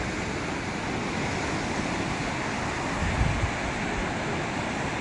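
Steady wash of surf breaking on a sandy beach below a cliff, mixed with wind buffeting the microphone, which swells briefly about halfway through.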